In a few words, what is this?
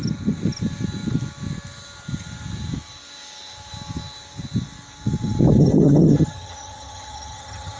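wind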